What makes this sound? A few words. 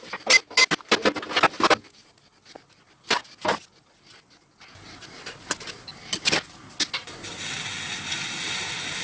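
welder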